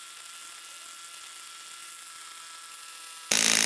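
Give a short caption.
Makita DTW300 cordless impact wrench hammering against a nut under heavy torque load.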